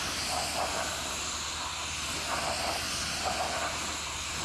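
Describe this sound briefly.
Compressed-air paint spray gun hissing through long passes of satin black paint.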